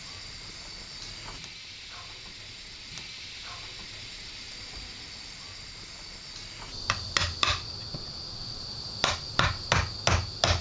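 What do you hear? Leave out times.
Steady high-pitched drone of jungle insects.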